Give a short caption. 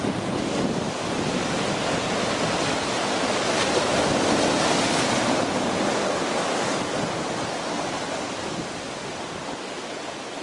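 Ocean surf breaking and washing over lava rocks, a steady rushing noise.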